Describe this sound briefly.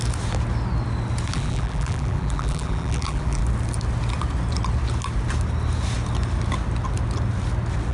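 A border collie and a papillon gnawing on veal shin bones: irregular sharp cracks and clicks of teeth crunching bone, over a steady low rumble.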